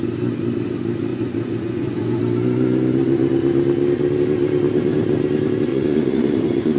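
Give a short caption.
Suzuki GSX-R sportbike's inline-four engine running as the bike is ridden at low speed.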